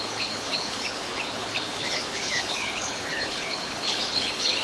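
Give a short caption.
Shallow forest stream flowing steadily over rocks, with several songbirds chirping and singing over it.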